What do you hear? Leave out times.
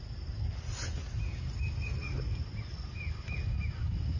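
Outdoor natural ambience: a steady high-pitched insect drone, scattered short bird chirps and calls, and a low rumbling background noise.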